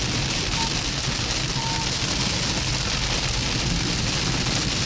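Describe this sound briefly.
Heavy rain hitting a car's roof and windscreen, heard from inside the cabin, over the steady low rumble of the car driving on a wet, flooded road.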